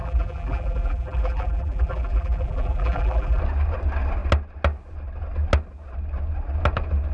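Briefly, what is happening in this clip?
Car driving over a rough, stony dirt track.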